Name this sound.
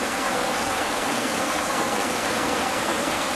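stream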